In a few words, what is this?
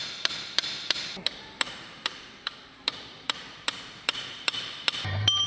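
grinder, hammer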